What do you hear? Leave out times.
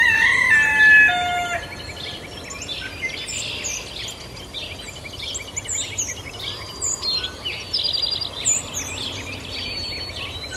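Outdoor birdsong: many small birds chirping and trilling.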